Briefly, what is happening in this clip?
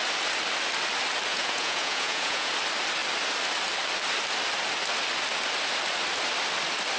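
Heavy summer rain falling on a weeping willow and the grass beneath it: a steady, even hiss with faint scattered drop ticks.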